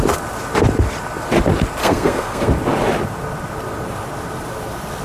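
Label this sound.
footsteps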